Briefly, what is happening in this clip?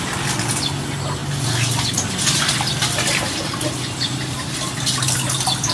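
Water dripping and splashing as live river prawns are lifted out of and rinsed in a bowl of water, with scattered small splashes and clicks.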